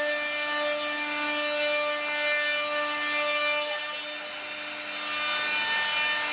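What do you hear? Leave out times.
Multi-head CNC router with six spindles running together, their bits cutting grooves into a wooden panel: a steady whine of several tones over the noise of the cut.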